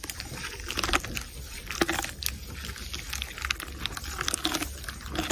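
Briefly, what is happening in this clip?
A camel chewing thorny twigs at close range.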